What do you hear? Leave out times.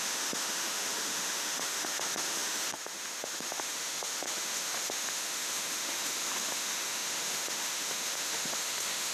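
Heavy rain falling on a forest and trail: a steady hiss dotted with scattered sharp ticks.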